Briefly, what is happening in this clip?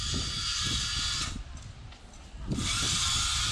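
A power tool whirring with a high-pitched hiss.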